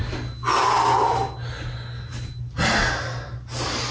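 A man breathing hard during side lunges: two loud, breathy exhalations, the first about a second in and a shorter one near the end.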